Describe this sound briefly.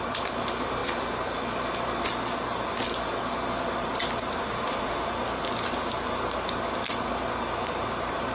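Crinkling and tearing of a small sachet as it is handled and opened by hand: scattered light clicks.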